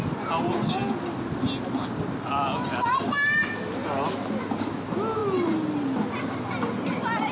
Griffith Park, Dublin, Co. Dublin, Ireland - Playground beside Tolka River
Bealtaine workshops with older people exploring the soundscape and landscape of the River Tolka as it flows through Griffith Park in Drumcondra, Dublin. Recordings were made through a series of walks along the river. The group reflected on these sounds through drawing and painting workshops in Drumcondra library beside the park
13 May 2015, ~11:00